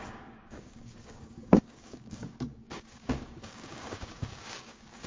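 A cardboard shipping box being opened by hand, its plastic padding and bubble wrap rustling and crinkling as they are pulled aside, with one knock of cardboard about two seconds in.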